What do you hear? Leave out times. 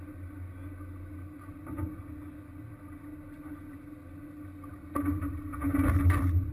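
Crab-fishing boat's engine running with a steady low hum.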